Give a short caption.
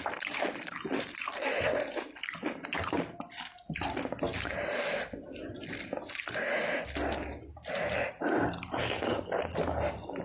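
Close-miked eating: crunchy bites and chewing, irregular and continuous.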